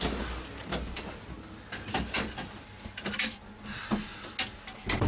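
A string of knocks and clatters from doors and things being handled, with a heavy thump near the end, the loudest of them.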